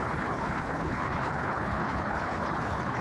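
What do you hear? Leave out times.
Steady outdoor background noise, an even rumble and hiss that holds level throughout.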